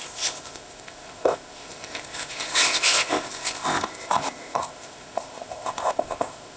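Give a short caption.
Scattered light taps and clicks.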